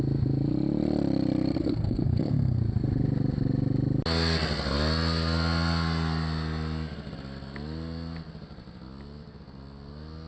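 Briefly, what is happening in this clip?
Orion AGB29 125cc pitbike engine running with the choke still on, revving up and down under the rider with clattering from the bike.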